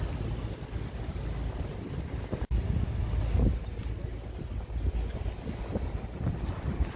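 Wind buffeting the microphone: a steady low rumble that swells about three and a half seconds in, broken by a brief gap about two and a half seconds in.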